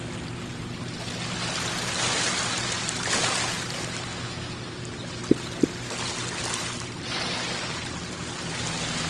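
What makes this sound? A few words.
waves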